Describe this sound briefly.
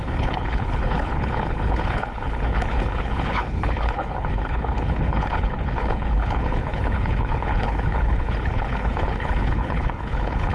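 Wind rushing over a rider-mounted action camera's microphone with the rattle and tyre noise of an enduro mountain bike descending a rocky dirt trail: a steady low rumble with a few sharp knocks from the bike hitting bumps.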